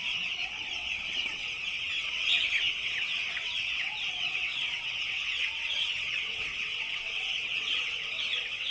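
A flock of ten-day-old broiler chicks peeping continuously: a dense chorus of many overlapping high, short, falling cheeps.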